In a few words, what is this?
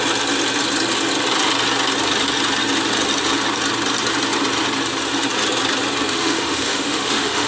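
drill press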